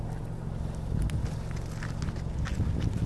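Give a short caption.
Steady low wind rumble on the microphone.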